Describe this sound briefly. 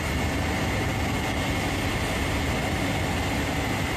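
Daikin VRV III outdoor condensing units running, back on in emergency setting with the master unit bypassed. It is a steady machine whir with a thin, high whine held over it.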